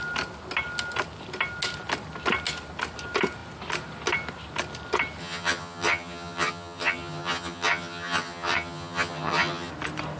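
3-ton steel hydraulic floor jack being pumped by its handle, with regular sharp clicks and clacks about twice a second. The jack is lifting a fence post and its concrete footing out of the ground by a steel stake through the post.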